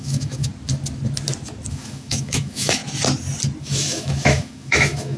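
Tarot cards being shuffled and handled: a run of light, irregular clicks and snaps over a faint steady low hum.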